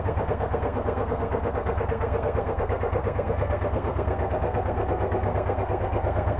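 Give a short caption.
Fishing boat's engine running steadily with an even, rapid pulse, heard loud from on board.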